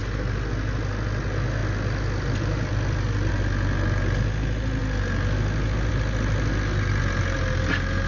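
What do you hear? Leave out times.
Bulldozer's diesel engine running steadily and loudly.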